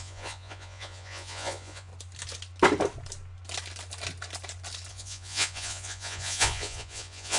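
Foil card-pack wrappers crinkling and tearing as packs are opened and the cards handled, in irregular rustles, the loudest a little after two and a half seconds in. A steady low hum runs underneath.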